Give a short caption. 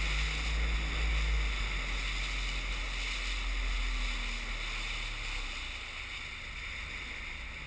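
Outboard motor pushing an inflatable boat, running steadily with water rushing past and wind on the microphone.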